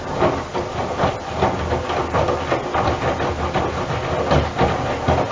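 Miele W1 Classic WDB030 front-loading washing machine tumbling wet laundry on a 90 °C cottons wash with extra water (Water Plus): the drum turns with a low hum, and laundry and water swish as they fall, about two or three times a second. There is one louder thump near the end.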